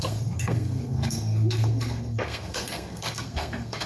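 Metal fork clinking and scraping against a ceramic plate while scooping rice and ground beef: a handful of sharp clicks spread out, over a low steady hum.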